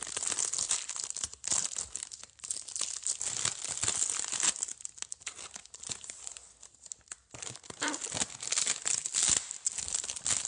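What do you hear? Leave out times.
Shiny black plastic adhesive tape being pulled off its roll, torn and crinkled as it is wrapped and pressed on: a dense, irregular crackling with a few short pauses.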